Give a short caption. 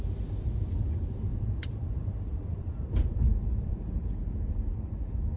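Car driving.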